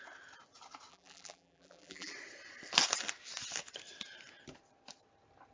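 A trading-card pack wrapper being torn open and the cards inside handled: irregular rustling and tearing, loudest about three seconds in.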